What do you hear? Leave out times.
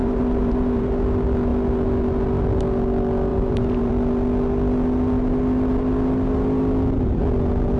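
Motorcycle engine with an SC-Project aftermarket exhaust, running loud and steady under way.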